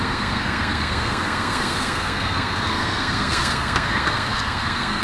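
Steady outdoor background noise: a low rumble with a faint hiss over it and no distinct knocks or clinks.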